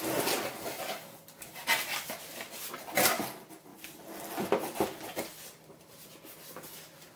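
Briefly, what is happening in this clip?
Handling noise from a train-set box: the packaging insert tray being lifted and shifted against the cardboard box, with paper leaflets rustling, an uneven run of scrapes, rustles and knocks.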